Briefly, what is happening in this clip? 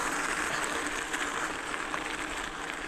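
Hardtail e-mountain bike ridden along a forest trail: continuous rolling and rattling noise from the tyres and bike, with wind on the helmet or chest camera's microphone and a steady hum throughout.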